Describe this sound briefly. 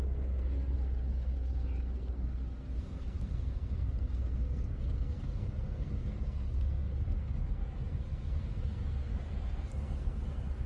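Motor vehicle on the move: a steady, loud low engine and road rumble, with faint engine tones that drift slowly up and down in pitch.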